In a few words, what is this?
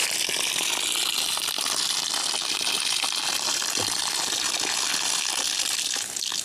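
water stream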